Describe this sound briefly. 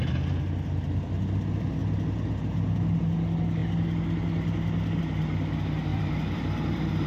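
Komatsu WA470 wheel loader's diesel engine working, its note rising and falling several times as it revs up and eases off, with a few faint knocks.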